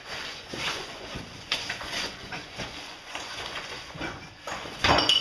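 Loose rocks knocking and clinking together as boulders and rubble are shifted by hand: a few scattered knocks, then a quick run of louder, ringing knocks near the end.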